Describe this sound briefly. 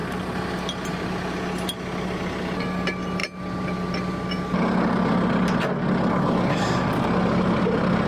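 Kubota M4 tractor's diesel engine running steadily.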